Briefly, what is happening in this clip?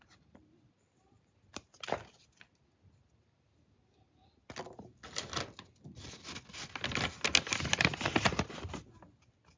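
Blind-bag packaging being torn open and crinkled by hand: a few short rustles.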